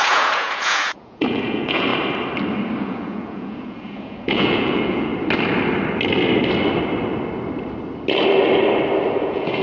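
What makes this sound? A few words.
table tennis ball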